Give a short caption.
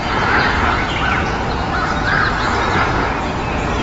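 Woodland ambience: a steady background hiss with scattered distant bird calls and chirps throughout.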